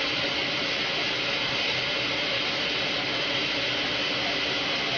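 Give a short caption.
HDPE extrusion blow-molding machine running with a steady mechanical hum holding several tones.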